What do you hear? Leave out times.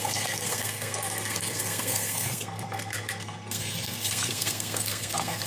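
Kitchen tap running into a stainless steel sink while a plastic container is rinsed under the stream, with light handling sounds.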